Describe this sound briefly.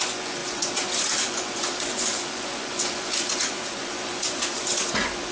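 Wicker basket crackling and clicking as a kitten climbs over its edge, over a faint steady hum.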